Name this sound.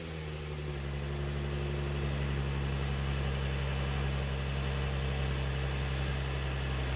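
car exhaust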